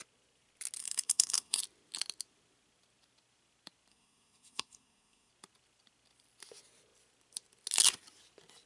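Old trading cards stuck together being peeled apart, a crackling, tearing sound. There is a longer cluster about half a second in and a shorter, sharp burst near the end, with a few light clicks of card edges in between.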